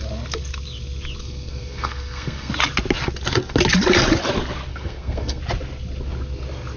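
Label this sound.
boat handling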